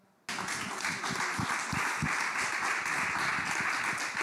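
A small seated audience applauding, starting abruptly about half a second in after near silence.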